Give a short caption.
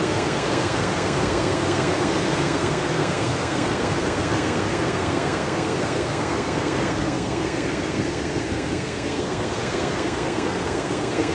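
Steady rush of a rocky mountain stream and small waterfall: an even, unbroken hiss of falling and running water.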